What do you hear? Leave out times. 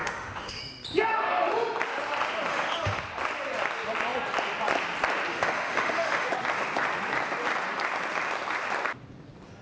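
Table tennis ball clicking off bats and table during a rally.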